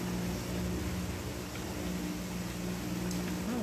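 A steady low mechanical hum over faint room noise, with a single light tick about three seconds in.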